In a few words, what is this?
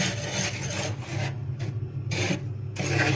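ice scraping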